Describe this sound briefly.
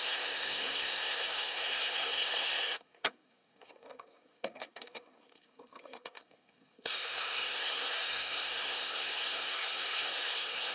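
MAPP gas hand torch burning with a steady hiss as it heats steel flat bar for bending.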